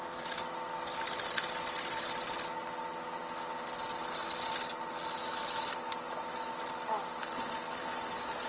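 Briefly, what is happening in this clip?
Sandpaper rubbed back and forth in short strokes over a hand-carved wooden spoon, against a steady background hum.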